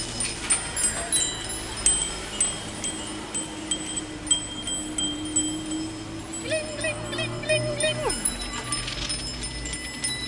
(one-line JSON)
{"title": "Bundesplatz, Bern, Schweiz - Amnesty International bycicle activists", "date": "2012-06-27 14:16:00", "description": "Amnesty International activists bycicle to create awareness for the Global Arms Treaty that will be discussed at the U.N. in the next few weeks. Recording was done for radio station Radio Bern RaBe.", "latitude": "46.95", "longitude": "7.44", "altitude": "553", "timezone": "Europe/Zurich"}